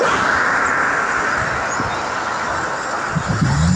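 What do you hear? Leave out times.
Road traffic.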